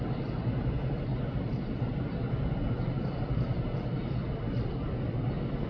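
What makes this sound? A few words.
traffic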